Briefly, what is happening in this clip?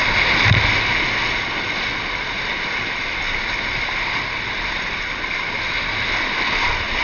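Steady rush of whitewater heard from a kayak.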